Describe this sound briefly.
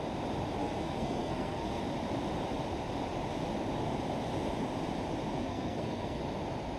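Fast, turbulent river current rushing over rapids: a steady, unbroken rush of water.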